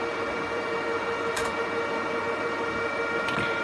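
HP ProLiant ML350p Gen8 server running with its cooling fans giving a steady whir and a constant whine. A single sharp click comes about one and a half seconds in, and a fainter one near the end.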